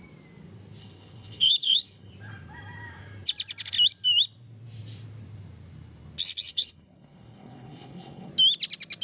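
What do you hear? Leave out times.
Bird-training mix of songbird sounds.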